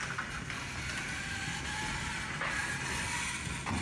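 Small self-driving RC car's electric motor and gears whirring faintly as it drives, with a few light clicks.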